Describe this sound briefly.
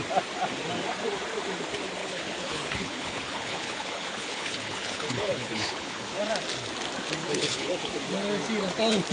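Shallow stream running steadily over rocks, with men's voices faintly chattering at times.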